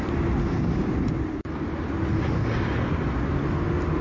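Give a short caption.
Outdoor city ambience: a steady hum of traffic with indistinct distant voices.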